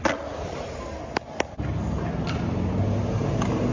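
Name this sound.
skateboard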